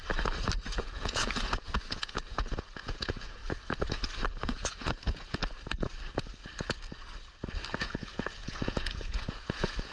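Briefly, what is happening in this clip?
Handling noise from an action camera strapped to a bullmastiff's back as the dog moves about: continual rubbing and wind rumble with many sharp knocks and bumps.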